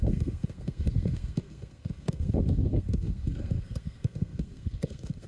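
Footballs being struck in a passing drill: a few sharp kicks, the clearest a little over two seconds in and another about five seconds in, over a steady low rumble.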